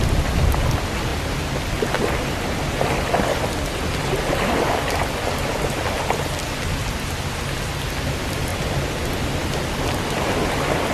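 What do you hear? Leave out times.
Rain and thunderstorm ambience: a steady hiss of rain with scattered fine drop ticks over a low thunder rumble.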